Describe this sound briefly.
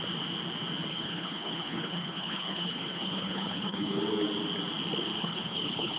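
Steady, high-pitched trilling of insects.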